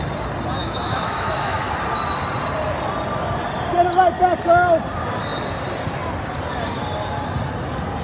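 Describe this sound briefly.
Steady hubbub of a large hall full of volleyball courts, with scattered sharp smacks of volleyballs being hit and bounced.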